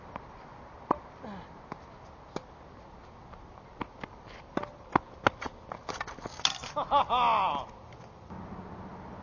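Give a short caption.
Tennis rally.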